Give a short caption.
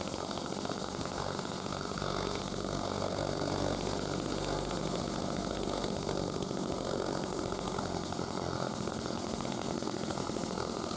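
1950s Power Products AV-47 two-stroke lawn mower engine running steadily, with a fast, even firing rhythm.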